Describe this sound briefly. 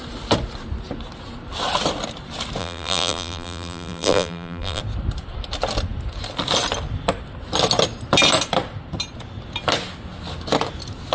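Irregular clicks, knocks and clinks of parts being handled during assembly of a wheeled strimmer.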